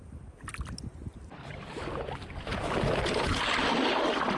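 Creek water splashing and churning close to the microphone, starting faintly about one and a half seconds in and building to a loud rush near the end. A few faint clicks come about a second in.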